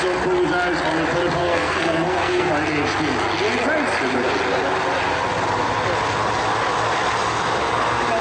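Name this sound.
combine harvester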